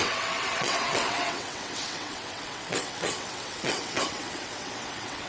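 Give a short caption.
JR E257-500 series electric train pulling out, its wheels clicking over rail joints in pairs as each bogie crosses, the pairs coming closer together as it gathers speed.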